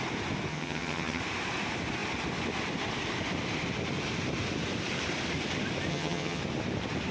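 Sea surf breaking on a beach, a steady rush of waves, with strong wind blowing on the microphone.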